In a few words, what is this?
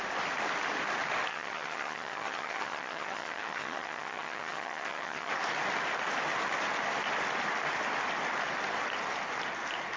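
crowd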